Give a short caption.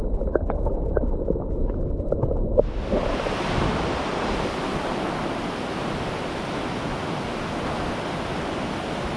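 Fast river water heard first from underwater: a muffled low rush with scattered small clicks and ticks.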